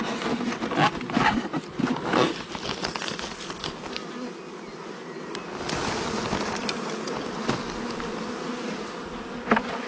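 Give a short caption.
Honey bees buzzing around an open hive.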